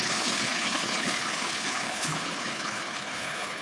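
International rear-loader garbage truck's diesel engine running as the truck rolls past on a wet road and slows to a stop, the sound gradually easing off, with one brief sharp click about halfway through.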